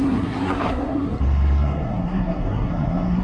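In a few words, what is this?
car engine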